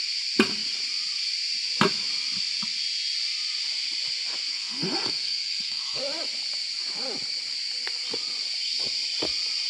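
Steady high-pitched drone of forest insects, with two sharp knocks about a second and two seconds in, and rustling and light knocks as a backpack and a bag are hung on wooden pegs on a tree trunk.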